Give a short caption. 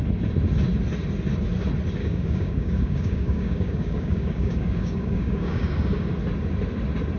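Norfolk Southern freight train's tank cars rolling steadily past over a road crossing: a continuous rumble of steel wheels on the rails.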